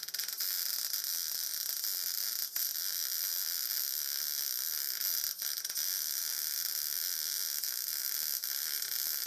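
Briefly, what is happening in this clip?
MIG (GMAW) welding arc running on steel.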